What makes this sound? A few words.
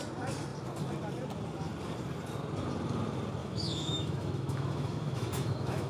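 motorcycle engine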